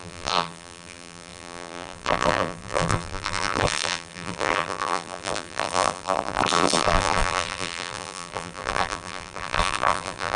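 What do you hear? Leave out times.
Irregular clicks, clatters and small metallic clinks from the plastic case of a TRS-80 Model 1 being handled and worked apart by hand.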